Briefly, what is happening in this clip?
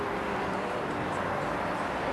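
Steady outdoor ambience: a low, even rumble like distant traffic, with faint indistinct voices in the background.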